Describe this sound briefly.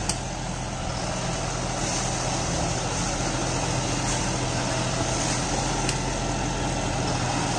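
John Deere 5405 CRDI tractor engine running steadily under load, driving a Shaktiman Tusker rotary tiller that mulches banana stumps, with a few sharp clicks.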